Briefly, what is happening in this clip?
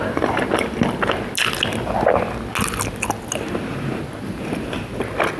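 Close-miked eating of a slice of pizza topped with fries and cheese: bites and chewing, with many sharp, irregular crunches all the way through.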